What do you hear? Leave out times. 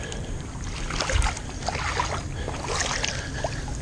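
Shallow lake water sloshing and splashing as a person wades in and holds a bass in the water to release it.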